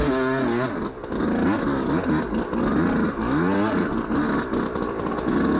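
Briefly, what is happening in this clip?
Dirt bike engine under way off-road, its pitch rising and dropping repeatedly as it revs and shifts through the gears.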